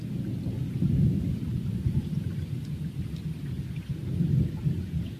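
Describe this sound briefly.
Thunder rumbling.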